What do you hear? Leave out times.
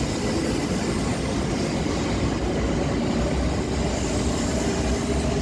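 E2-series Shinkansen pulling out of the station.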